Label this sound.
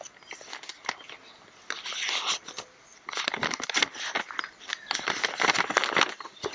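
paper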